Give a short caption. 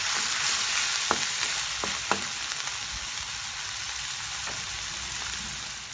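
Diced mixed vegetables (carrots, peas and corn) sizzling quietly and steadily in a wok.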